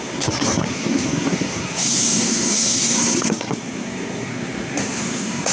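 Automatic car wash tunnel machinery running with a steady rumble, with a hiss lasting about a second partway through and a few sharp knocks.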